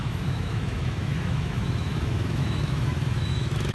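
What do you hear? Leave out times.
Dense city street traffic, mostly many motorbike engines running and idling together in a slow-moving jam: a steady, unbroken drone.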